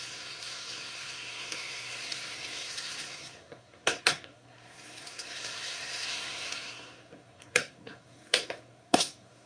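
N-gauge model railcar running along sectional track with a light whirring hiss, in two runs, each followed by sharp clicks of electric turnout machines being thrown: a pair about three and a half seconds in, then four more spread over the last three seconds.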